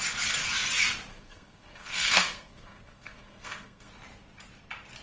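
A tripod light stand for a Neewer ring light being handled and unfolded: a rustling scrape in the first second, a sharper clack of the stand's tubes about two seconds in, then a few faint knocks.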